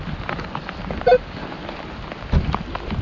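Light patter of wet snow and rain with footsteps crunching through playground wood-chip mulch, many small scattered taps. A short tone with a knock comes about halfway through, and a low thump about three quarters of the way in.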